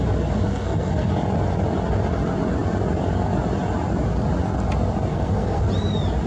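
Distant airliner jet engines running, a steady low rumble. A short bird chirp comes near the end.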